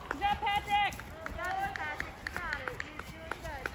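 Spectators shouting encouragement to cross-country runners, with the runners' footsteps on a grass trail.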